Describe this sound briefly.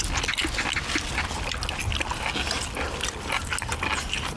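Close-up chewing of chewy grilled pork intestines (makchang): many small wet clicks and smacks of mouths working on the food, over a steady low rumble.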